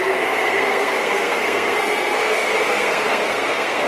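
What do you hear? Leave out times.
Seibu Railway electric commuter train pulling away.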